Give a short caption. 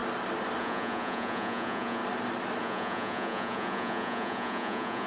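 Kronen GEWA 2600V vegetable washing machine running: a steady motor and pump hum under a dense rush of churning, splashing water.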